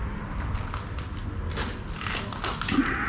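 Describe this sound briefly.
Footsteps crunching and crackling over rubble and broken glass on a concrete floor: irregular clicks and crackles, over a steady low hum.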